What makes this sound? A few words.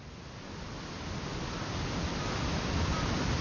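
forest ambience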